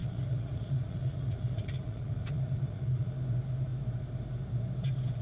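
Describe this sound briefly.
Steady low drone on the flight deck of a Boeing 737-800 in flight on approach: air and engine noise heard inside the cockpit, with faint scattered ticks.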